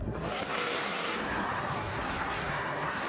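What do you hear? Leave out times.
Wind buffeting the camera microphone in skydiving freefall: a loud, steady rush of wind noise.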